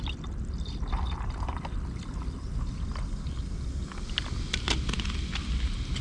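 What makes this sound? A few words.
pouring liquid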